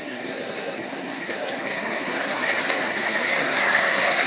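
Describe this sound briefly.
Ocean surf.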